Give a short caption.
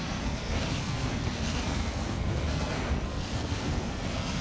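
Freight train hauled by an Italian E412 and E405 electric locomotive pair running through at speed.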